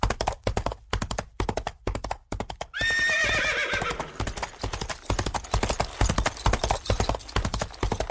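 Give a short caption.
Horse hooves clip-clopping in a quick, even beat.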